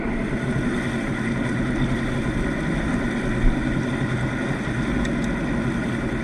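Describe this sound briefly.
Outboard motor running steadily at trolling speed on a bass boat.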